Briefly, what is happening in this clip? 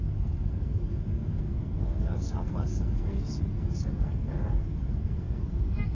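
Steady low rumble in the cabin of a Boeing 737-700 taxiing on the ground, its CFM56-7B engines at idle thrust, with scattered faint clicks.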